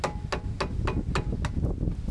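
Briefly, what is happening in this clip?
Hammer blows on a metal punch held against a Ford Ranger's front brake caliper: a long series of sharp metallic strikes, each with a short ring.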